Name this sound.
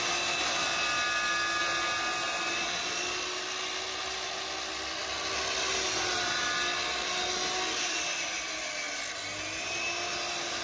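mitre saw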